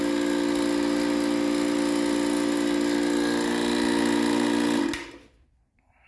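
Portable high-pressure air compressor, used here as a pump to compress biogas into a propane tank, running with a loud steady hum, then switched off about four and a half seconds in and falling quiet.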